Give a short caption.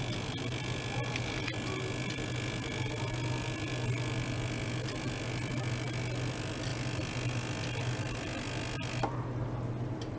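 Ultrasonic cleaning tank with a small circulation pump running: a steady hum with a high hiss and faint whining tones.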